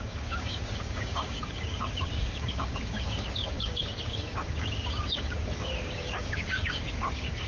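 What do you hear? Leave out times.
A flock of chickens clucking and calling in short, scattered notes.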